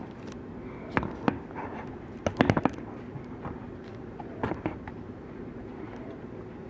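A few sharp clicks and knocks of objects being handled, the loudest a quick cluster about two and a half seconds in, over a steady low hum.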